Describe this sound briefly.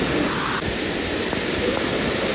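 Monsoon waterfall rushing, a steady, even noise of falling water with no pauses; its tone shifts abruptly a few times as the shots change.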